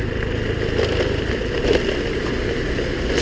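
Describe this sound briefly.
Honda scooter running steadily on the move, with a constant rush of noise and a few sharp knocks and rattles along the way.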